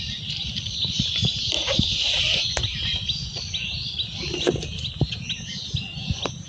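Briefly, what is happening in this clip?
Rustling and light clicks from hands handling and tying string around a rolled banana-stem sheath.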